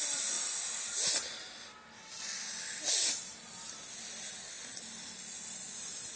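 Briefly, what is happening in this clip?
A person making a snake's hiss with the mouth.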